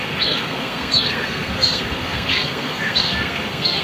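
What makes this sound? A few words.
budgerigar chick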